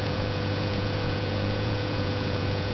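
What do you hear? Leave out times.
Steady low electrical hum over faint hiss.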